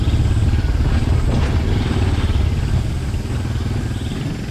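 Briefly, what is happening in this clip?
Yamaha PG-1's single-cylinder four-stroke engine running under way and growing louder.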